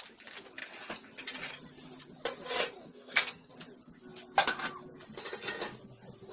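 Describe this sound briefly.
Cast-iron sewing machine treadle stand being lifted and set down on a tile floor: a quiet start.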